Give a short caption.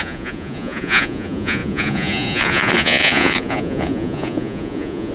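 Pack of dogs milling and playing on a dirt forest floor: scattered short rustles and scuffs of paws and bodies.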